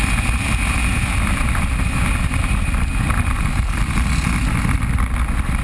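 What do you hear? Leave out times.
Off-road vehicle riding a trail: loud, steady engine and riding noise, strongest at the low end, with no breaks.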